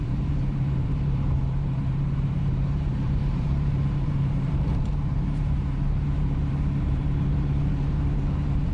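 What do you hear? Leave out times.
Car engine and road noise heard from inside the cabin while driving.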